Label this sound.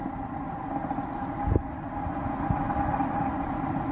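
outdoor ambience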